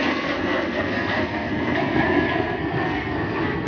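Formation of fighter jets passing overhead, their jet engines making a steady, unbroken noise.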